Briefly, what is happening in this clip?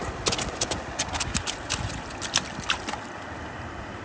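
Wind buffeting the microphone over a steady outdoor noise.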